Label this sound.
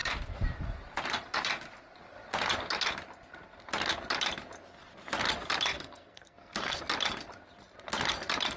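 wire forming machine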